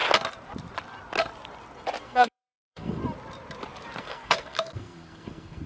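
Stunt scooter clattering on asphalt during flat tailwhip attempts: the deck and wheels knock and slap down on landings several times. The sound drops out briefly about two seconds in.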